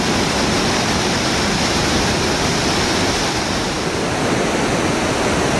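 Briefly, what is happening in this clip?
Rushing torrent of the Bhagirathi, the Ganga's headwater, pouring over boulders and a rock ledge in a steady, loud, unbroken rush of water.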